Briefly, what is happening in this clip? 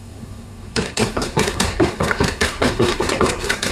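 Wire whisk stirring cake batter in a glass bowl. It starts slow and quiet with a few scattered taps.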